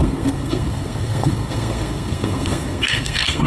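Push pins being pressed through felt into a wooden board: two short crisp sounds close together near the end, otherwise near silence.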